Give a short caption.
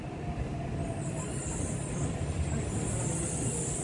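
Yokohama Municipal Subway 3000R train running, heard inside the passenger car: a steady low rumble of wheels and running gear.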